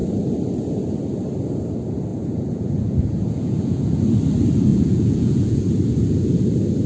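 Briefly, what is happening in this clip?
Storm surf: a continuous rushing noise of heavy waves breaking.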